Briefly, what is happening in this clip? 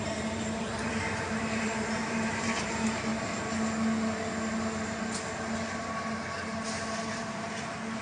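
Union Pacific diesel freight train passing.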